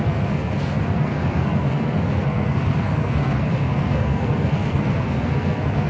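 Steady drone of a truck's engine and tyre noise on a wet road, heard from inside the cab while cruising.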